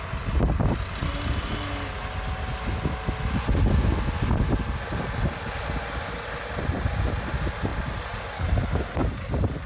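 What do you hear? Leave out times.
Diesel farm tractor engines running under load as one tractor tows another that is hauling a loaded trailer, with irregular sharp thumps through the first two-thirds.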